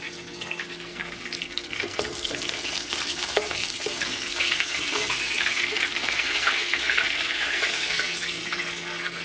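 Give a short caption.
Hot oil sizzling in a frying pan as pieces of fried mackerel are lifted out with a slotted metal skimmer.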